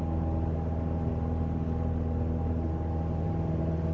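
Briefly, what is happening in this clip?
Cessna 172M Skyhawk's 150 hp Lycoming O-320 four-cylinder engine and McCauley fixed-pitch propeller running steadily in flight, a constant deep drone heard inside the cabin.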